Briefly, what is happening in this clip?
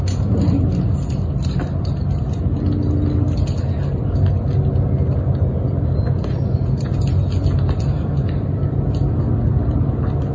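Scattered faint clicks and light clinks from climbing gear and rope handling at the belay, over a steady low rumble.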